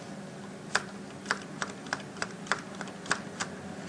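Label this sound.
clicks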